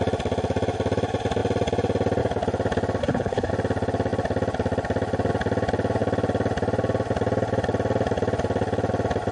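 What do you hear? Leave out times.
Dirt bike engine running steadily at low speed while riding a sandy trail, heard from the rider's helmet.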